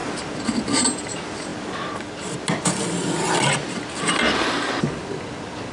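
Light handling noises: four short clicks and knocks spread over a few seconds, with faint rustling between, as a wooden strip is picked up and set in place on the sharpener jig.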